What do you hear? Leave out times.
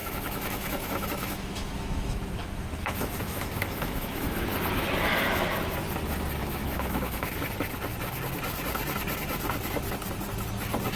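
A small sanding block rubbed back and forth by hand over a car's wet painted fender, a soft repeated scratching as clear-coat runs are sanded flat. A few sharp clicks stand out.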